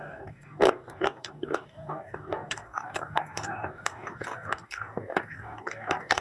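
Close-miked chewing of crunchy baked clay: irregular sharp crunches, a few a second, with wet mouth sounds between them.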